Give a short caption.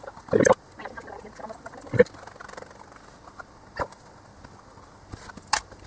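Hands handling and positioning wires while soldering inside a plastic enclosure: a rustle of wire.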